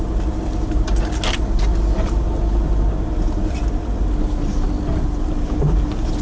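Chevrolet Niva driving slowly over a rough forest track, heard from inside the cabin: a steady engine drone over a low road rumble, with a few short knocks about a second in and again near the end.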